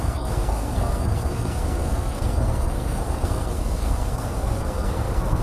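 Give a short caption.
Steady low wind rumble on the microphone, with no clear event standing out.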